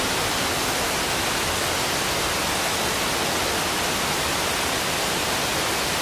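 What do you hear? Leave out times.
Waterfall: a steady, even rush of falling water with no changes.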